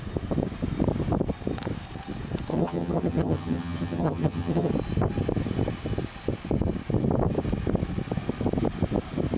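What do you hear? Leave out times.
Wind buffeting the microphone in uneven gusts, over the faint steady hum of a distant airliner's jet engines at low power.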